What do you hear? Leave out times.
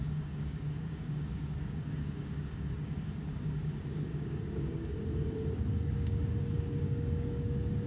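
Cabin noise of a Boeing 787-9 airliner taxiing: a steady low rumble and hum from the engines and the rolling airframe.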